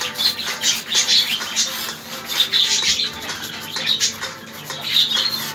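Pet budgerigars (Australian parakeets) chattering, a continuous string of short, high chirps.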